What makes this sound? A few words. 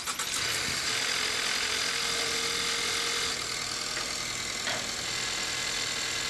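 car engine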